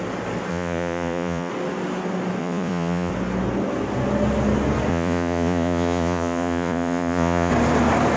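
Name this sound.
concrete mixer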